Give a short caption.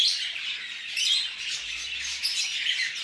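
Many caged pet birds, including finches, cockatiels and budgerigars, chirping and chattering at once in a dense, unbroken twittering.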